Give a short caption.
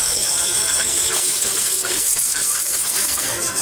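Light metallic clinks and rubbing as steel tube pieces are handled and fitted against a tubular metal frame.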